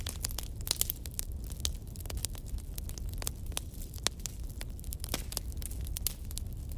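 Small knife cutting through a crisp apple held in the hand: irregular sharp clicks and crunches, over a steady low hum.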